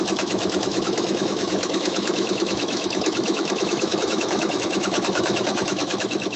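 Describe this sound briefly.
Pfaff sewing machine free-motion quilting through a quilt sandwich.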